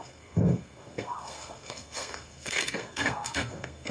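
Handling noise: a single low thump about half a second in, then a quick cluster of light clicks and rustles around three seconds in.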